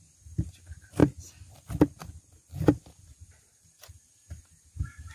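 A series of sharp knocks and clacks from a knife and cabbage being handled over a cutting board, the loudest three about three-quarters of a second apart, over a low wind rumble on the microphone. Near the end a rooster starts crowing.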